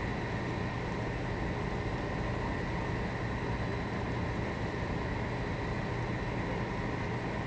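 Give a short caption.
Fire truck's diesel engine running steadily at high idle, a constant drone with a steady hum and whine.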